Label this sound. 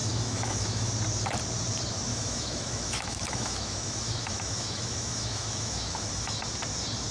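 cricket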